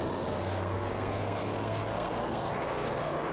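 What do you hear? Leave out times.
Scania R730 16-litre V8 diesel with an open, empty-pipe exhaust, running very loud under way.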